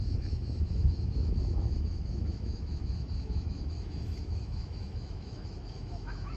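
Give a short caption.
Cicadas shrilling steadily in the sunlit scrub below, a fast even pulsing buzz, with low wind rumble on the microphone.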